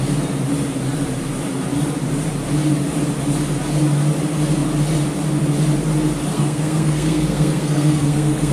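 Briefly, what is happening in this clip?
Mountain bike tyre spinning on a DIY cycling roller trainer while being pedalled.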